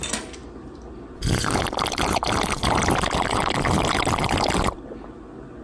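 A person drinking from a glass close to the microphone: loud liquid slurping and swallowing that starts about one and a half seconds in and stops sharply after about three and a half seconds.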